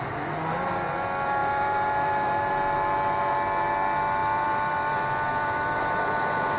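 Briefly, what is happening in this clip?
Onboard sound of a Mercedes-powered Williams Formula 1 car's V6 turbo-hybrid engine at full throttle, holding a steady high note.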